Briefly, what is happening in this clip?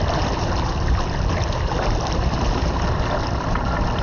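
Water rushing and splashing along the hull of a sailing yacht under way, over a steady low rumble of wind on the microphone.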